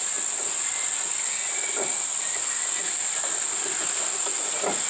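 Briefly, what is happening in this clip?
Steady high-pitched insect drone, with a few faint clicks and rustles from wires being twisted into a plastic wire nut.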